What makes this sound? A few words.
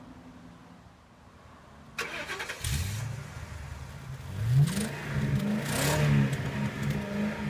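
car exhaust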